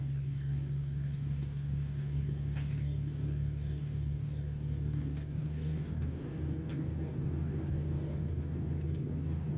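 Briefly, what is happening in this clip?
Diesel engines of a KiHa 85 series express train running steadily.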